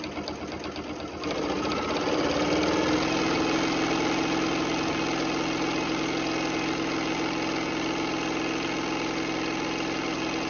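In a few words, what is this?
sewing machine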